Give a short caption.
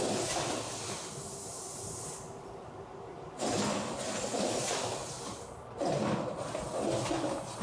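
Automatic pouch-filling packaging machinery running.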